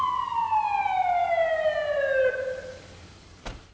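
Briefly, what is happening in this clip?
Ambulance siren giving one long wail that rises.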